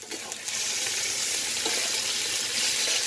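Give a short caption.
Onion, ginger, green chilli and poppy-seed paste sizzling in hot mustard oil in a kadai, stirred with a metal spatula.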